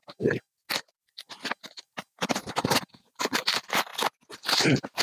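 Packing tape and plastic wrap being cut and pulled off a cardboard box: crinkling, tearing and scraping in irregular bursts.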